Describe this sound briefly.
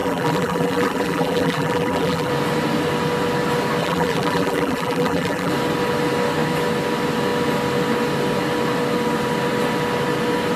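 A forge running steadily, a rushing noise with a steady hum in it, while the blade heats.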